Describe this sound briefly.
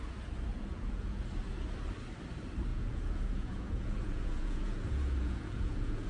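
Steady low rumble of city street traffic, cars and engines running on the road alongside.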